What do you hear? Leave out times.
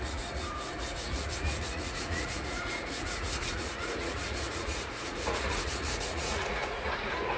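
Kurouchi gyuto blade being stroked back and forth on a wet 400-grit sharpening stone, a steady gritty scraping as the blade road is ground to remove the 200-grit scratches.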